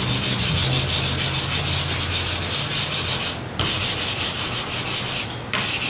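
A stick of charcoal held flat and scrubbed rapidly back and forth across drawing paper in a zigzag, making a fast, even scratchy rasp. It breaks off briefly twice, near the middle and about a second before the end.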